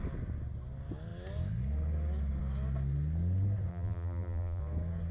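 Drift car's engine revving hard. Its pitch climbs about half a second in, holds high, and drops back just before three and a half seconds in.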